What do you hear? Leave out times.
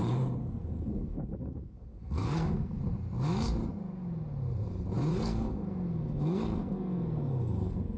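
2020 Chevrolet Camaro SS's 6.2-litre LT1 pushrod V8, heard from the rear through its active exhaust's quad tailpipes. It idles and is blipped repeatedly, each rev jumping up in pitch and falling back to idle. There is a string of blips, a long steady idle stretch.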